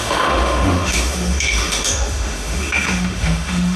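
A few light clicks and clinks of small metal parts being handled and fitted on a knife-grinding jig, such as a knurled screw going onto the wheel's mount, over a low steady hum.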